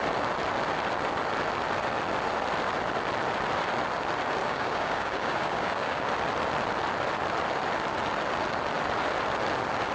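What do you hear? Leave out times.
FPV Raptor RC plane's electric pusher motor and propeller running at steady cruise, with wind rushing over the onboard camera. It is an even rushing noise with a thin, high, steady whine above it.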